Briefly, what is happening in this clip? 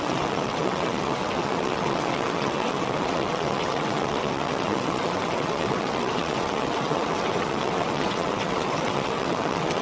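Steady recorded water ambience: an even rushing hiss with no breaks or changes, serving as the masking background track of a subliminal audio.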